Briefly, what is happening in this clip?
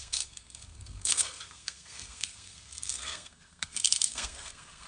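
Clear plastic cover film on a diamond painting canvas crinkling and rustling under a plastic triangle tool and hands in a series of uneven smoothing strokes, pressing the wrinkles out so the canvas lies flat.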